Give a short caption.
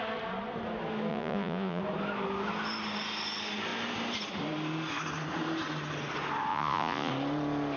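Racing touring-car engines at full throttle, revving hard as the cars pass.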